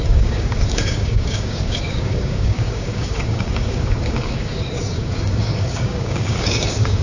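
Hand trowel digging into loose soil, with faint scattered scrapes and crunches and a short run of rustling near the end.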